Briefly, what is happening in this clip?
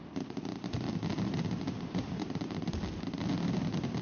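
Fireworks display in full barrage: aerial shells bursting in rapid, overlapping bangs with no break, loud throughout.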